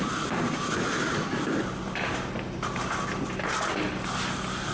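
Hurried footsteps of heavy boots and clanking equipment: a run of irregular knocks and clatters over a low steady hum.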